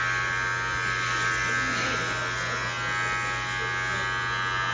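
Electric hair clippers running with a steady buzz as they trim short hair close around a man's ear.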